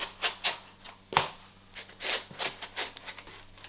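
Handling noise from a handheld camera carried by someone walking: irregular rubbing and light knocks, with one sharper knock about one and a half seconds in.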